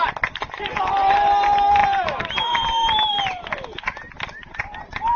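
Several voices shouting long, drawn-out calls across a soccer pitch, overlapping one another, with scattered sharp clicks and knocks.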